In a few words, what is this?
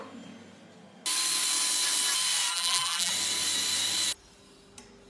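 angle grinder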